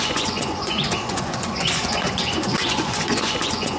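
A kitchen knife cutting through chunks of hand-held wax gourd, the cubes dropping onto a plate in several sharp clicks, the loudest near the end. Birds chirp repeatedly in the background.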